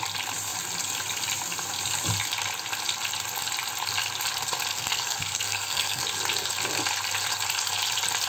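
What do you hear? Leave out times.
Chicken bones and trimmings sizzling in hot oil in a small saucepan, being toasted before water goes in for a stock. The sizzle is steady and grows slightly louder.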